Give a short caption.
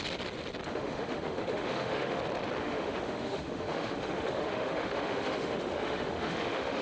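Wind rushing over the camera microphone, mixed with the rolling and rattling of a mountain bike descending a rough dirt singletrack, as a steady noise.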